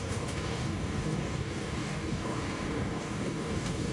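Steady loud rumble of an Austal high-speed ferry's engines and hull heard inside the passenger cabin while it runs at speed in rough seas, with a few light rattles near the start and once near the end.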